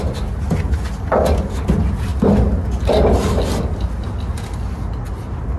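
A wooden crossbeam and a corrugated metal roofing sheet being shifted by hand onto a freshly trimmed post: a few scrapes and knocks in the first few seconds, over a steady low rumble.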